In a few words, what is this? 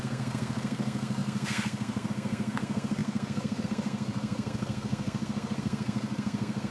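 motorcycle engine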